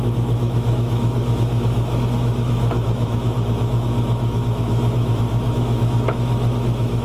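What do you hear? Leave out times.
Air-conditioner condensing unit running with a steady hum from its compressor and condenser fan while it is being charged with refrigerant.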